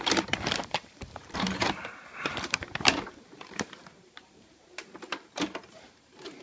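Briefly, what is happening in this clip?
Handling noise from a Hoover Convertible 589 upright vacuum: irregular sharp clicks and knocks.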